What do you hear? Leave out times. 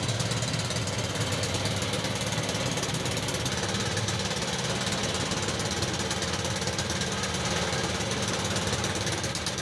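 Fishing boat's engine running steadily with a knocking beat.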